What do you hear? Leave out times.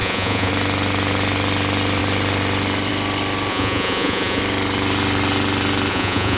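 Small lawn mower engine running steadily on a homemade fuel-vapor feed.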